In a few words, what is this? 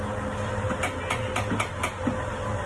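hand tools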